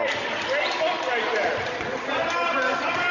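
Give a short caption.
Basketball game in a gym: a ball bouncing on the hardwood floor and voices calling out around the court.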